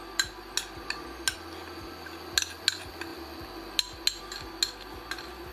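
A spoon tapping and knocking against a dish, about a dozen sharp clinks at irregular intervals, each with a short ring, as a thick paste is knocked off it into the dish.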